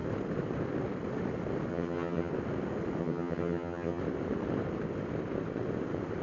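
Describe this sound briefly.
Steady rush of wind and engine noise from a Piaggio MP3 500 three-wheeled scooter riding along at road speed, picked up by a camera mounted on the bike.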